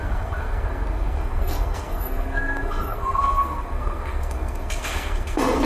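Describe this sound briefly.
Steady low hum with a few faint short squeaks.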